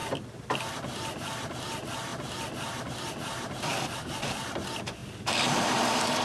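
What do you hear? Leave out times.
Epson WorkForce ET-4750 EcoTank inkjet printer printing its vertical alignment test pattern: the print head shuttles steadily across the page, with a few brief pauses.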